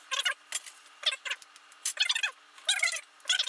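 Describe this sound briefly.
Water at a rolling boil bubbling in a saucepan, in quick irregular bursts of popping and gurgling.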